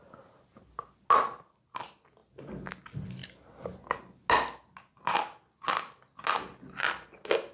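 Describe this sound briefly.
A person biting into a lump of edible chalk and chewing it close to the microphone.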